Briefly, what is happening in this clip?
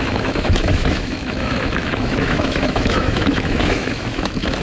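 Calibre Sentry full-suspension mountain bike being ridden over rough dirt singletrack: steady tyre noise on the trail with frequent knocks and rattles from the bike as it crosses roots and bumps.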